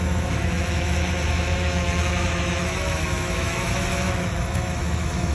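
Quadcopter drone's propellers whining steadily in flight, several pitches together that drift up and down slightly, over a low rumble.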